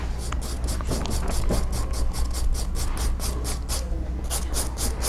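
Nail file rasping back and forth over a gel-polished fingernail in quick strokes, about four or five a second, with a short pause about two-thirds of the way through. The strokes are sanding off old gel polish down to the gel base coat.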